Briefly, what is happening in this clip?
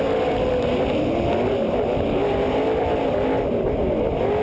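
Off-road race truck engine at racing speed, its revs climbing and dropping again and again as the driver works the throttle and gears, with tyre and dirt noise underneath.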